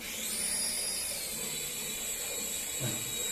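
Small electric motor and rotor of a toy infrared-sensor helicopter starting up abruptly. It whines quickly up in pitch as it lifts off, then settles into a steady high whir.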